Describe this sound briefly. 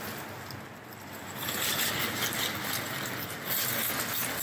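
Nylon fabric of an inflatable air lounger rustling and crinkling as its open end is rolled shut to trap the air.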